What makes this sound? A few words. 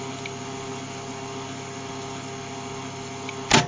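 electrical hum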